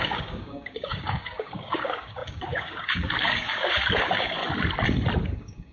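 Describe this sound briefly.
Shallow lake water splashing and sloshing irregularly as perch are reeled in on spinning rods and thrash at the surface.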